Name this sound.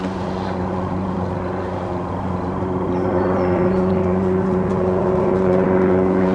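engine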